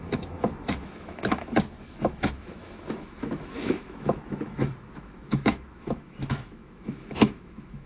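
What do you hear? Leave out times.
A CAE short-throw shifter in a Mitsubishi Lancer Evolution being worked through the gates by hand.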